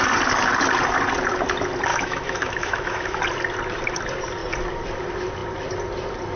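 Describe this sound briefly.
Liquid trickling.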